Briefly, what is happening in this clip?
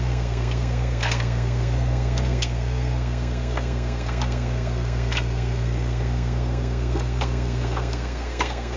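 Engine of a tracked Vermeer mini skid steer running steadily while its grapple pulls old footings out of the ground, with a few scattered knocks.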